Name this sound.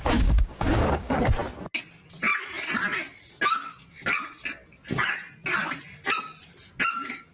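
puppy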